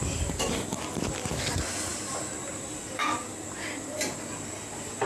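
A metal spatula scraping and knocking against a metal cooking pot as chunks of sponge gourd and potato are stirred, with irregular clinks and one sharp clank about three seconds in.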